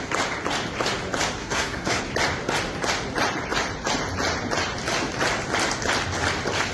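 Crowd clapping in unison, a steady rhythm of about two to three claps a second.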